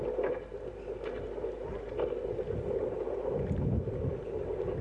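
Wind buffeting the camcorder microphone in uneven gusts of low rumble, over a steady droning hum.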